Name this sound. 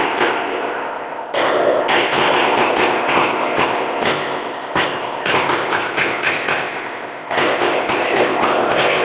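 paintball marker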